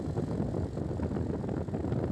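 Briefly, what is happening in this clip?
Steady engine and road noise of a moving vehicle, with wind rumbling on the microphone.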